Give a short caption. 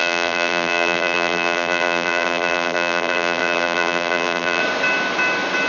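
Railroad grade-crossing warning bells ringing steadily in a regular pulse over the low rumble of a standing passenger train.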